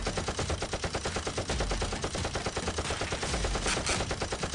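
Sustained automatic gunfire, a rapid and even string of shots with no break, of the kind dubbed over blaster fights. A brief brighter hiss rises over it a little past the middle.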